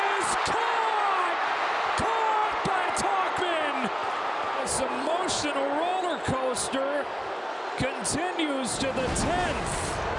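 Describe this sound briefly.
Baseball stadium crowd cheering and yelling at a deep fly ball, with single voices rising and falling above the roar.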